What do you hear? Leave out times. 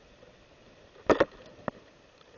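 Irregular sharp ticks and knocks of sand hitting the camera close to the microphone, over a faint steady background rush.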